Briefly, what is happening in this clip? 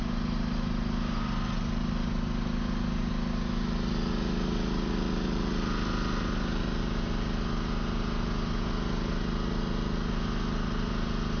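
An engine running steadily at a constant level, its pitch shifting slightly now and then.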